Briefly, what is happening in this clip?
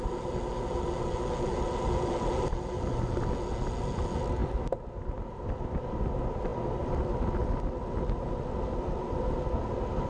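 Wind rumbling over the action camera's microphone as it rides at speed with a group of road bikes, mixed with steady tyre-on-tarmac road noise.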